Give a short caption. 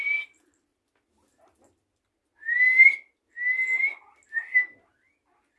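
Guinea pigs wheeking, the whistling call they make when begging for food: four short squeals that rise in pitch.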